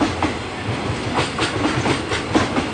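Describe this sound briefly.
Koki 50000 container flatcars of a freight train rolling past close by, wheels clattering and clicking over rail joints.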